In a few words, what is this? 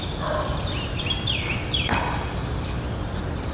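throwing knife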